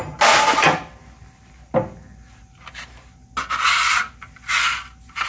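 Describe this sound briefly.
A sheet of copper being slid, scraped and knocked against the steel bed and clamping bar of a sheet-metal machine as it is lined up square. It comes as a handful of short scrapes and knocks.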